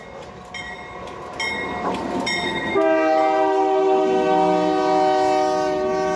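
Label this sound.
train horn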